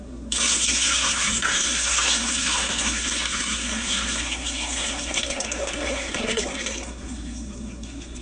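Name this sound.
pouring water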